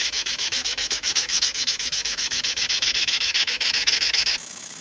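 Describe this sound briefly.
Waterproof sandpaper rubbed quickly back and forth by hand along the steel blade of an antique drawknife, a fast, even rasping rhythm. A few light scrapes come first.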